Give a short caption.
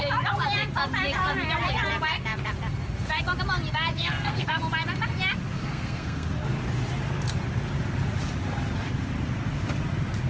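Street traffic of motorbikes in a steady low hum throughout.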